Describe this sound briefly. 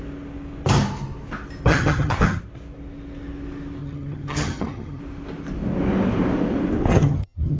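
Salvaged items are loaded into the back of a van over a steady low hum.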